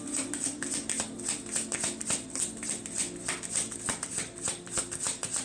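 A deck of tarot cards being shuffled by hand: a fast, uneven run of short card snaps and slaps, about five or six a second, without a break.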